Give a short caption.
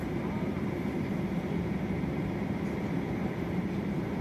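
Steady cabin noise of a Boeing 737-800 taxiing, its CFM56-7B turbofans running at idle, heard from inside the cabin as a constant low hum and rush.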